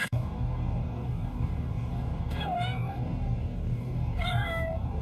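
Tabby cat meowing twice, about a second and a half apart. Each meow drops in pitch and then holds briefly, over a steady low hum.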